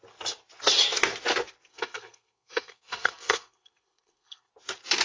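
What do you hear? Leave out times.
A baby stroller rattling and clattering in irregular bursts as it is pulled out of a front door and wheeled along.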